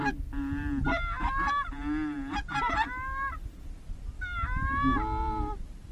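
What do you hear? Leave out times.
Canada geese honking and clucking: many short calls, some in fast runs and some drawn out, over a steady low rumble.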